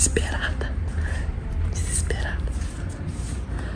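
A man whispering close to the microphone in short hushed phrases.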